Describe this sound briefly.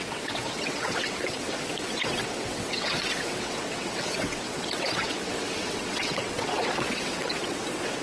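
Small rowboat being rowed with oars in calm water: quiet splashes of the oar blades and of water against the hull.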